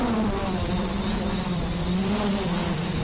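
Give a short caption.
Multirotor drone's motors and propellers buzzing right at the microphone, the pitch shifting as it manoeuvres.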